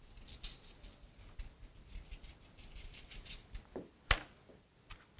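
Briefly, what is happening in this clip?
A shaker of seasoned salt shaken over chicken on a foil-lined tray: light, repeated rattly shakes of the grains.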